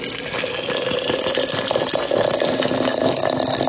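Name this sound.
water pouring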